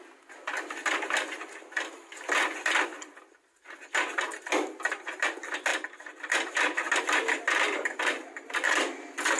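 A long screwdriver turning out a screw from the metal frame of a copier's paper pickup unit: irregular small clicks and scrapes of the tip in the screw head and of metal parts, with a short pause about three and a half seconds in.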